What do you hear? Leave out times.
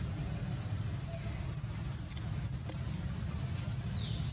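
Outdoor ambience with a steady low rumble.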